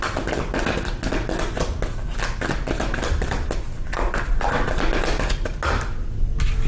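A tarot deck being shuffled by hand: a run of quick papery card flicks and taps, with a sharper tap about five and a half seconds in.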